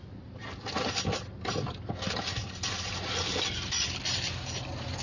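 Light metal clinks and taps, irregular and repeated, as brake pads and caliper hardware are handled during a brake pad change.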